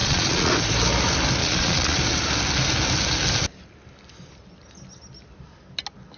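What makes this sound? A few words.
spatula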